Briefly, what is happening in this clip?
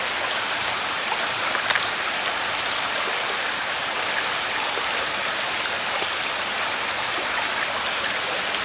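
Steady hiss of water, with scattered sharp ticks like drips.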